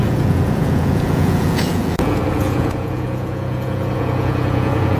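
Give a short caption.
Mercedes-Benz Citaro bus heard from inside while under way.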